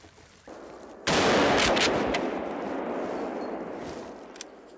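A single shotgun shot a little over a second in, its report rolling on among the trees and fading over two to three seconds.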